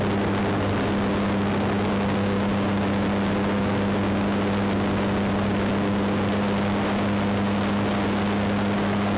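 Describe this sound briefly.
Parkzone SE5a model plane's electric motor and propeller heard from its onboard camera, a loud steady drone with wind rush.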